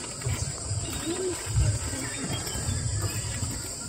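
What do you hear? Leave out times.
Steady, high-pitched drone of insects in the forest.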